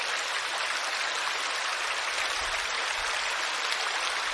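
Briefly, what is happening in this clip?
Small stream tumbling over a low rocky cascade into a shallow pool: steady rushing, splashing water.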